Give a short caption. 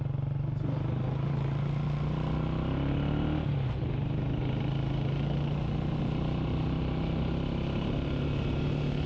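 Motor vehicle engine running steadily at a near-constant pitch while moving along a road, with road noise.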